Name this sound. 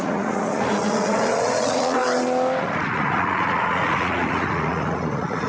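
car engine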